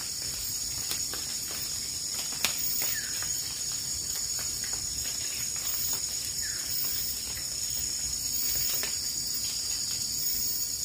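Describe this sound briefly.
Steady, high-pitched drone of a rainforest insect chorus, in two close pitches, with faint scattered clicks and small snaps from kindling being worked and catching fire.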